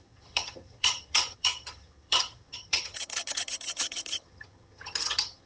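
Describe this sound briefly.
Metal tools and rocker arms clicking and clinking on the 5.3 L LS V8's cylinder head as the rocker arm bolts are loosened and the rockers lifted off.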